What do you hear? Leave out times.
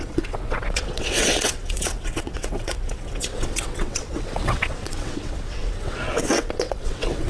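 Close-miked eating of whole marinated shrimp: biting and crunching on the shells, wet chewing, and the shells being cracked and pulled apart by hand.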